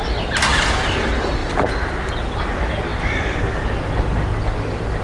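A short harsh bird call about half a second in, over faint outdoor background noise, followed by a sharp click.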